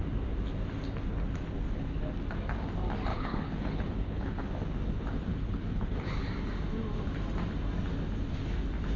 waiting for the train after a night in Erlangen... next stop Berlin...